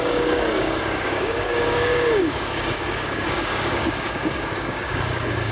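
Motorcycle engine running while riding over a rough dirt track. The pitch rises, holds and drops back twice in the first few seconds as the throttle is opened and eased, then it settles to a steady low drone.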